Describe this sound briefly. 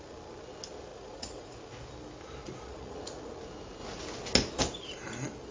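Small metal ticks and clicks of a tool prying at a blade-grip bearing held in with retaining compound.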